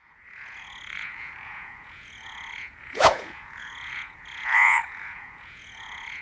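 Frogs croaking in repeated bouts, with a sharp crack about halfway through and one louder croak shortly after.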